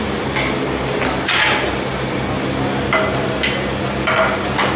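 Flat metal serving scoop scraping and clinking against a large steel serving tray and steel plates as rice is dished out: a string of short clanks and scrapes, the loudest about a second in, over a steady low hum.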